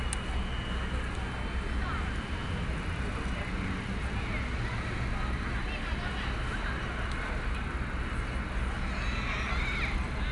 Xinsheng Park - Taipei EXPO Park - in the Park
in the park, Traffic Sound, Aircraft flying through, Jogging game, Binaural recordings, ( Keep the volume slightly larger opening )Zoom H4n+ Soundman OKM II
Zhongshan District, (松江路 民族東路 建國北路), 15 February 2014